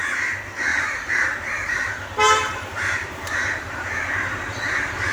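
Birds calling over and over, short rough calls about twice a second, over a low steady hum. A brief horn-like toot sounds about two and a half seconds in.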